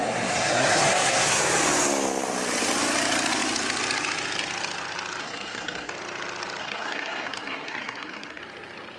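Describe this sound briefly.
Boeing Stearman biplane's radial engine in a low flypast.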